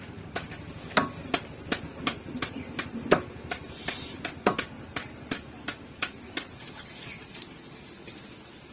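Knife chopping raw chicken on a wooden block: a run of sharp knocks, about three a second, that stops about six and a half seconds in.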